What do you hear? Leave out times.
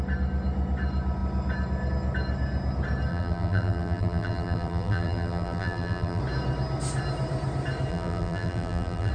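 Diesel locomotive running as the train pulls out, a steady low drone throughout.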